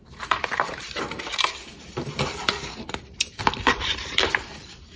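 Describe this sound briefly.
Heat-transfer vinyl sheet being worked by hand: irregular spells of crinkling, scratching and tearing with sharp clicks, separated by short quiet gaps.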